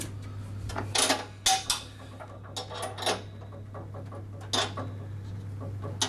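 Irregular small metal clinks and taps as a bolt, washer and nut are handled and fitted through a lawn mower handle's metal bracket plate. There is a steady low hum underneath.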